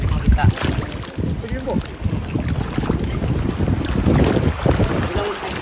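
Wind buffeting the microphone over water slapping against a boat, with a couple of knocks about half a second and half a second in, and voices in the background.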